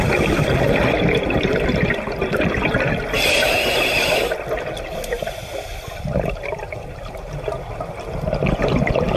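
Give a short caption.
Scuba diver breathing through a regulator underwater: a short hiss on each inhale.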